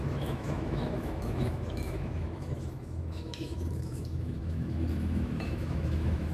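Eating at the table: chopsticks clicking now and then against dishes, with chewing, over a steady low hum.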